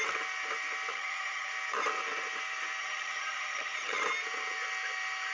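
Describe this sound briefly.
Hydraulic excavator running, heard from inside the cab: a steady whine with irregular knocks and clanks as the arm and bucket are worked.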